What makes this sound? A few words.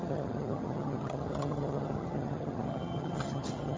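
snail shells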